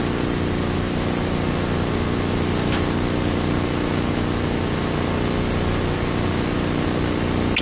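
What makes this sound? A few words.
hum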